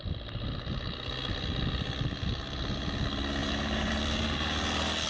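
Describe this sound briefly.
De Havilland Tiger Moth biplane flying low past, its four-cylinder engine and propeller growing louder as it approaches.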